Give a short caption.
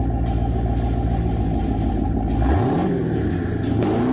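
1989 Chevrolet Corvette Callaway Twin Turbo's 5.7-litre V8 being started.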